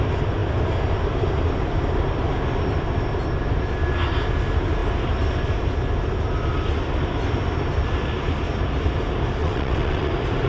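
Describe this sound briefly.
Loaded coal train's hopper cars rolling past close by, a steady low rumble of steel wheels on rail.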